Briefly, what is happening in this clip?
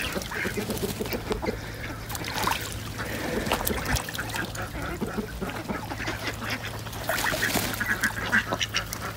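Domestic ducks quacking now and then while they swim and dabble, with light splashing of water as they dip their heads and bills into a small pool.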